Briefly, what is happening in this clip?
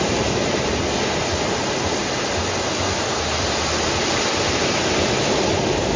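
Ocean surf: waves breaking and washing up a sandy beach, a steady rushing noise.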